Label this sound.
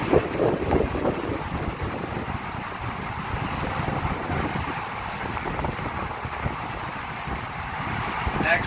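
applause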